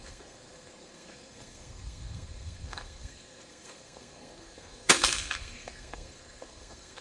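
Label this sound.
rifle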